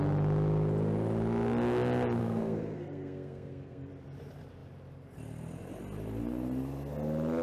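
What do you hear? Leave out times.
Car engines pulling away and accelerating past.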